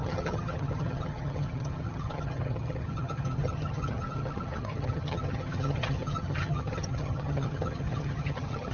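Golf cart running as it is driven along, a steady low rumble that dips a little about four seconds in and again near the end.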